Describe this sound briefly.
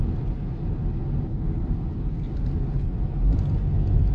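Steady low rumble of a car's engine and tyres heard from inside the cabin while driving, the engine note rising and falling briefly a couple of times.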